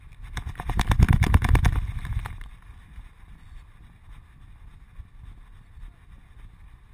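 Wind buffeting and rapid rattling knocks picked up by a GoPro strapped to a running dog's back. They are loudest for about two seconds starting half a second in, then settle to a quieter steady rush.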